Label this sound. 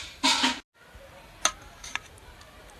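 spoon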